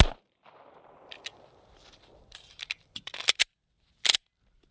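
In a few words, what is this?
pistol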